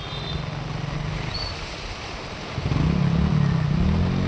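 Floodwater flowing through a street, a steady rushing noise. From about three seconds in a motor engine is heard running louder over it, its pitch rising and falling.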